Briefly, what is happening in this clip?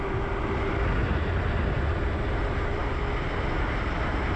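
Heavy wind rush on the microphone and tyre noise from a Lyric Graffiti electric moped-style bike at full throttle, settling near 34 mph.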